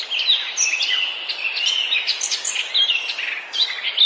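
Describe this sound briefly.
Dense chorus of many songbirds chirping and singing at once, with quick overlapping calls, over steady background noise.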